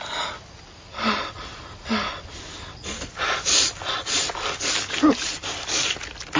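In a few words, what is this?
person breathing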